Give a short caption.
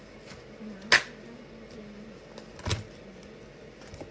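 Tarot cards being shuffled and tapped down on a glass tabletop: scattered, irregular sharp clicks and taps.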